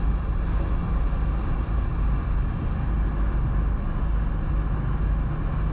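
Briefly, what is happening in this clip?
Touring motorcycle engine running steadily at road speed, its drone shifting slightly in pitch, under heavy wind rush on the bike-mounted camera's microphone.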